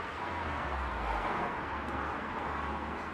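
Road traffic passing on the street: a steady wash of tyre and engine noise with a low rumble.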